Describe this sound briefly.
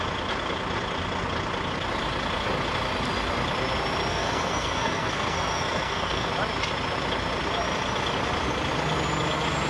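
Heavy diesel engine of a large mobile crane running steadily.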